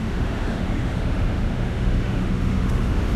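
Steady low rumble of motor-vehicle engines.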